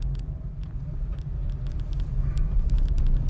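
Car cabin on a wet road: a steady low rumble of the car's engine and tyres, with many scattered sharp clicks and knocks on top, growing louder near the end.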